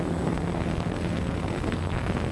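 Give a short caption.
Small engine and propeller running steadily close to the microphone, with wind noise.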